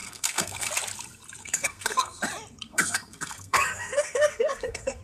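Pool water splashing and lapping as a baby held on a lap kicks and slaps at the surface, in many short irregular splashes. About three and a half seconds in comes a quick run of four or five short voice sounds.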